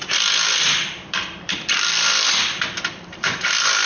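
Cordless impact driver hammering in short bursts, three times, as it tightens the bolts holding the top of a truck-deck leg to its rail.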